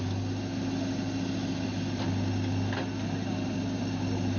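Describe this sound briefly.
JCB backhoe loader's diesel engine running steadily while it digs.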